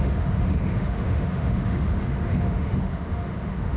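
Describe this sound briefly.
Strong wind buffeting the nest cam's microphone: a low rumble that swells and eases in gusts.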